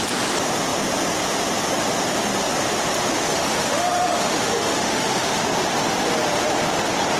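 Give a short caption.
Steady rush of flowing water.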